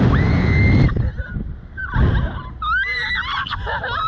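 Two young riders screaming and laughing on a reverse-bungee slingshot ride, with wind rushing over the onboard microphone. One long held scream in the first second, then mostly rushing air, then a burst of shrieking laughter near the end.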